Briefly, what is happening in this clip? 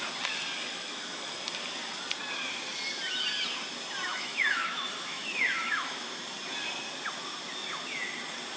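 Outdoor woodland ambience.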